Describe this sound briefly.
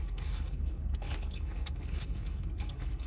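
Steady low hum of a car running, heard inside the cabin, with scattered crinkles of a paper food wrapper and chewing sounds.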